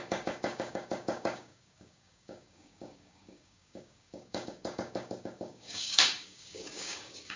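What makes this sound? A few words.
coloured pencil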